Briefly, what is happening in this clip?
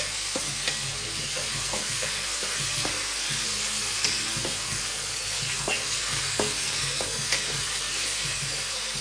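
Sliced meat sizzling in hot oil in an aluminium wok, stirred and scraped with a wooden spatula, which knocks against the pan in scattered clicks.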